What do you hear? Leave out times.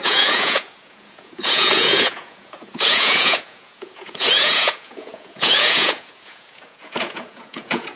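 Cordless power screwdriver running in short bursts, about seventeen times, each run backing a screw out of a stereo amplifier's metal rear panel.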